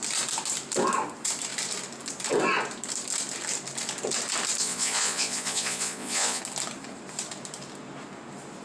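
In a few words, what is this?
foil wrapper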